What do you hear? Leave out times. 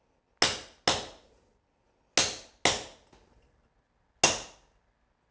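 Hammer striking a steel hand chisel, cutting out the mortar of a brick's head joint.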